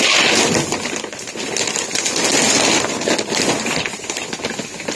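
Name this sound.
bag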